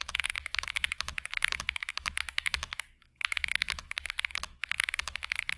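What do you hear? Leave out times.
Fast typing on a Womier S-K71 aluminium 68% mechanical keyboard, stock out of the box, with factory-lubed Outemu White linear switches, plate-mounted stabilizers and cherry-profile double-shot keycaps. The keystrokes clatter densely and steadily, broken by a few brief pauses.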